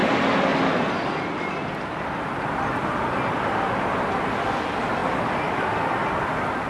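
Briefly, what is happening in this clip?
Electric tram running along the tramway.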